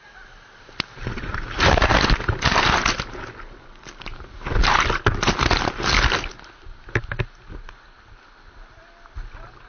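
Whitewater surging against and over an inflatable raft in a rapid: two loud waves of splashing, the first about two seconds in and the second about five seconds in, followed by a few short, lighter splashes.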